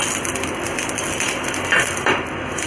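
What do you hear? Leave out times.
Oil sizzling on a hot tawa (flat griddle) as it is spread with a silicone brush, a steady hiss, with a few short clinks and taps.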